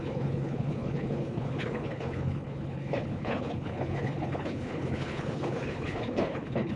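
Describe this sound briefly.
JCB 3DX backhoe loader's diesel engine running steadily under load while its bucket breaks up a concrete roof slab and brick walls.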